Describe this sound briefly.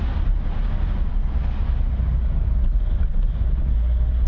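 Car driving along a town street, heard from inside the cabin.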